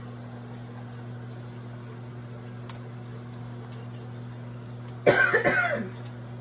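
A person coughs once about four and a half seconds in, a short outburst lasting under a second, over a steady low hum.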